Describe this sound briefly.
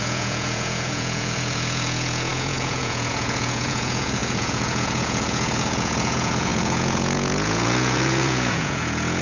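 Ferrari F355 Spider's V8 engine cold-started.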